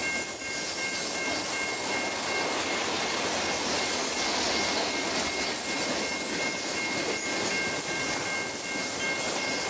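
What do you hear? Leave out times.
Norfolk Southern intermodal freight train's double-stack container cars and trailer flatcars rolling past: a steady rush and rumble of steel wheels on rail, with a thin, steady high-pitched squeal running over it.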